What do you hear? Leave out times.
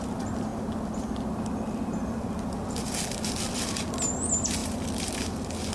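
Shrew giving short, very high-pitched squeaks while dry leaf litter crackles and rustles under a hunting cat.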